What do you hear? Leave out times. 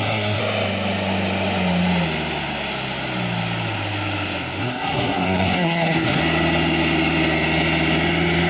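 Light truck's engine revving hard as it drives through deep mud.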